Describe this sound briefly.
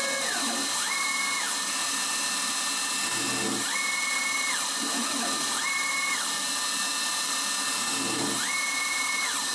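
CNC router spindle running an end mill through a cast-aluminium part, facing off its top surface with a steady cutting whine. Over it.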